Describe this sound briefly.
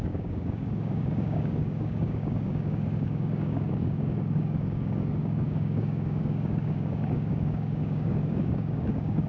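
Harley-Davidson V-twin motorcycle engine running under way, with wind rushing over the microphone.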